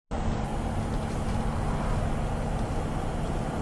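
Steady engine and road noise heard inside a motorhome's cab while it drives along a highway, with a low steady hum under it. The sound cuts out completely for a split second at the very start.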